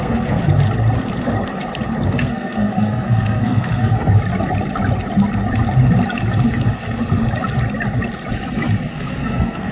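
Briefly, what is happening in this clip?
Muffled underwater sound picked up by a camera in a dive housing: a steady rumbling wash.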